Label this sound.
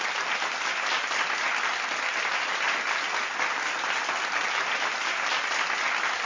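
applause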